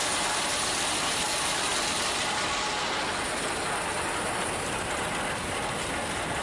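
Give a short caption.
Antique farm tractors passing at parade pace, their engines running with a steady mechanical clatter and rattle.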